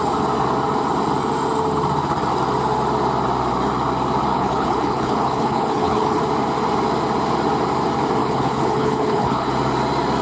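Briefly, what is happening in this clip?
Diesel engine of a homemade crawler-track paddy tiller running steadily under load as it drives and tills through flooded, muddy rice field.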